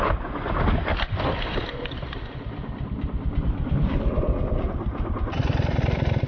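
KTM 300 EXC TPI two-stroke single-cylinder engine running hard as the rear tyre spins in loose dirt on a steep bank, then carrying on as the bike tips over onto its side.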